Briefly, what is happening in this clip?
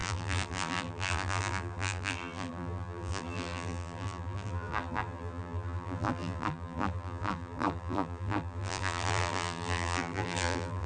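Plastic packaging (cellophane and bubble wrap) being handled.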